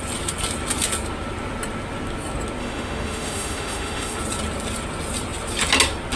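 Light scraping and brushing on a tawa (flat griddle) as oil is spread over a paratha cooking on it, over a steady low hum. A few faint clicks come about half a second in, and a louder short scrape or clatter of the utensil against the pan about five and a half seconds in.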